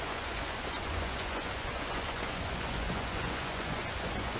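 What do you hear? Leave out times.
Steady rain falling, an even hiss of many drops.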